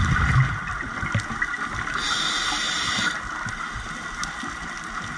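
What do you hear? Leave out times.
Scuba diver breathing through a regulator, heard underwater.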